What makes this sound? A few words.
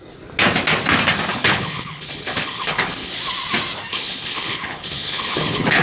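paint sprayer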